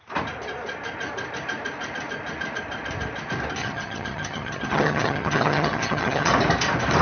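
John Deere 4850's six-cylinder turbo diesel cranking over on the starter in a cold start, with a fast even pulse, then firing and running louder and rougher from about four and a half seconds in. The loud cranking and firing cuts off sharply near the end.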